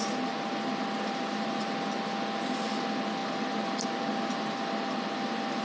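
Steady whir of cooling fans from the computer and test equipment, with a thin high-pitched whine held on one note. A single sharp click comes about four seconds in.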